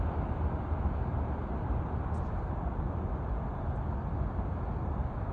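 Steady low rumbling background noise outdoors, strongest in the deep bass, with no distinct events.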